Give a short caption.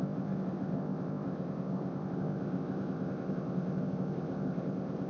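Tractor engine running steadily under heavy load while pulling a seven-shank subsoiler deep through very hard ground.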